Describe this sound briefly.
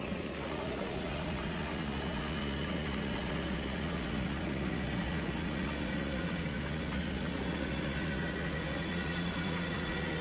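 Off-road vehicle engine running at raised, steady revs during the recovery of a vehicle tipped into a trench with a tow strap.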